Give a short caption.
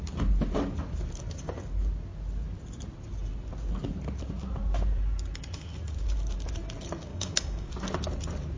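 Light clicks and rattles of laser-cut wooden arm parts, screws and a micro servo being handled and fitted together on a tabletop, with dull bumps of the parts against the table.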